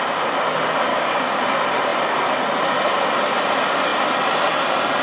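Handheld propane torch burning with a steady, even hiss of flame, heating a seized door hinge pin. The hiss starts abruptly just after the start.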